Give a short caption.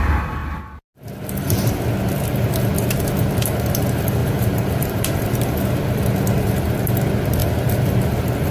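Wood fire burning in a fireplace: a steady low rush with many irregular sharp crackles and pops.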